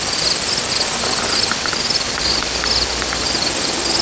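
Insects chirping steadily outdoors: a high, evenly pulsing trill over a faint background hiss, with a few faint short ticks in the middle.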